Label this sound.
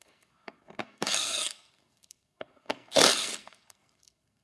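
power drill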